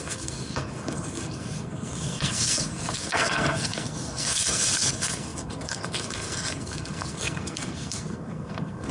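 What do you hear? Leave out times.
A sheet of paper being folded by hand: irregular crinkling and rustling, with short sharp scrapes as fingers press down and run along the creases.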